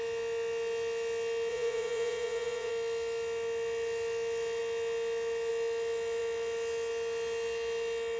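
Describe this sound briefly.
Outdoor warning siren, which the uploader takes for a Federal Signal Model 5, sounding its daily noon test.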